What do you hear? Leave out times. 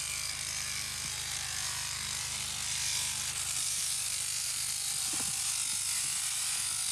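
Sheep shearing handpiece running steadily, buzzing as it crutches wool from a merino's breech, with a few light clicks now and then.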